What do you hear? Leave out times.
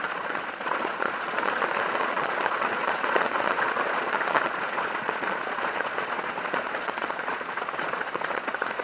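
Rain pattering steadily, with many scattered drips.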